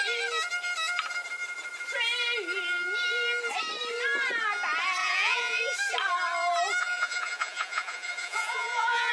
中国河南省漯河市源汇区五一路377号 - Yu Opera (河南豫剧) performed by the unknown folks
This is a general recording location. Can't remember the exact one. Yu opera or Yuju opera, sometimes known as Henan bangzi (Chinese: 河南梆子; pinyin: Hénán Bāngzi), is one of China's famous national opera forms, alongside Peking opera, Yue opera, Huangmei opera and Pingju. Henan province is the origin of Yu opera. The area where Yu opera is most commonly performed is in the region surrounding the Yellow River and Huai River. According to statistical figures, Yu opera was the leading opera genre in terms of the number of performers and troupes.